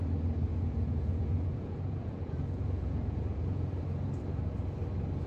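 Scania N230UB bus's five-cylinder diesel engine idling while the bus stands still, heard from the upper deck as a steady low hum that drops slightly in level about two seconds in.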